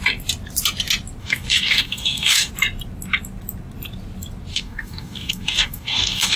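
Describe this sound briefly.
A stylus tapping and scratching on a touchscreen as handwriting is written.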